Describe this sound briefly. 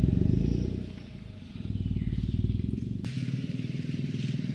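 A car engine running low and steady as the car drives slowly over a dirt track.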